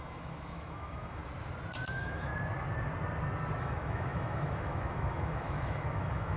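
Jet airliner engines rumbling and growing louder, with a faint rising whine. Two sharp clicks close together about one and a half seconds in.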